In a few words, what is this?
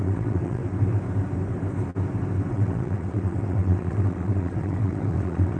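rumble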